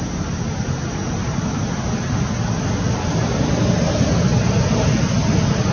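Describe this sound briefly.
A steady, high-pitched insect drone over a loud, steady low rumble.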